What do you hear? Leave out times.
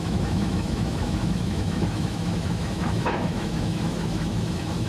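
Saddle tank steam locomotive on the move: a steady hiss of steam over the low rumble of the engine and its wheels on the rails.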